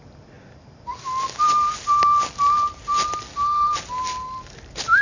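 A person whistling a simple tune. There are seven short steady notes, the last a little lower, then a slide up to a long held higher note. Sharp clicks fall in among the notes.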